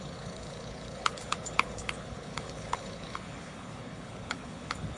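Scattered light metallic clicks and ticks, about a dozen at uneven intervals, over a steady low background noise.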